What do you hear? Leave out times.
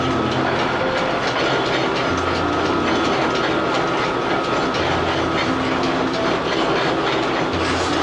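Old noodle-making machine running with a steady, rapid mechanical clatter.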